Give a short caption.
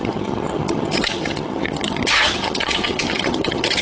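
Foil wrapper of a Pokémon TCG booster pack being torn open by hand: scattered crinkly crackles.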